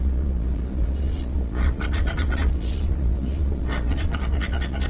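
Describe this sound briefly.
Metal-tipped tool scratching the coating off a paper scratch-off lottery ticket: faint, short bursts of scraping with pauses between strokes.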